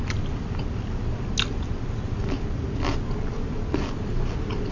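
A person chewing a mouthful of food quietly with the mouth closed. A few soft, sharp wet clicks and crunches are spread through the chewing.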